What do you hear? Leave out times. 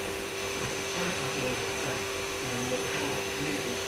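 Steady electrical hum, made of a few fixed tones, with a faint low murmur beneath it; no blackbird calls are heard.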